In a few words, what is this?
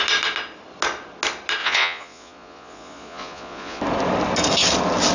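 hammer and anvil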